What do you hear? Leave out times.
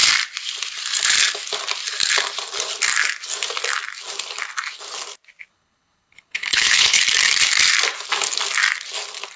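Dry carved soap being crushed and crumbled in the hands, thin soap cones and shavings breaking up with crisp crackling and crunching.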